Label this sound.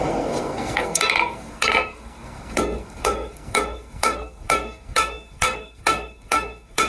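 hammer on anvil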